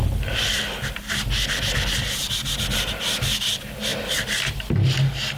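A brass cleaning rod rubbing and scraping in the bore of a .22 bolt-action rifle as it is worked through the barrel, in short uneven strokes. There is a duller knock about four and a half seconds in.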